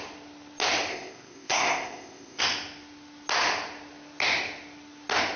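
An open palm slapping the skin of the inner ankle, with the hand lifted and the wrist loose, in a slow, even rhythm of about one slap a second, seven in all. Each slap rings briefly in the room.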